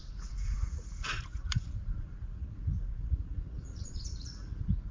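A songbird singing a quick run of high, falling notes, heard at the start and again about four seconds in, over a steady low rumble, with a couple of sharp clicks a little over a second in.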